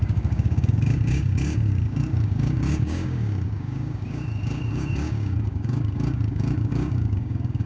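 Honda CG 125's single-cylinder four-stroke engine running through its stock exhaust, a steady low beat of firing pulses.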